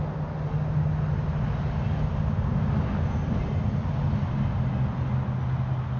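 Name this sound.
engine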